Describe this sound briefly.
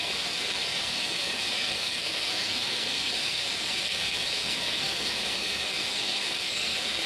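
A steady, even hiss with no distinct events standing out.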